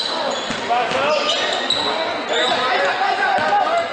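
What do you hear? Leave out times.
Basketball game on a hardwood gym floor: a ball dribbling, many short high sneaker squeaks, and players and spectators calling out, with a hall echo.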